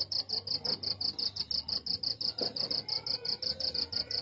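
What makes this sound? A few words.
cricket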